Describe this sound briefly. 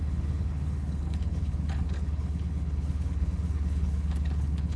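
A truck's engine running while driving, heard from inside the cab as a steady low drone, with a few faint ticks over it.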